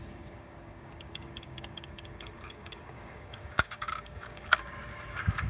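T238 MkIII airsoft grenade being shaken while armed, its plastic and metal parts rattling with quick light ticks, then a few sharp clicks past the middle and dull thumps near the end.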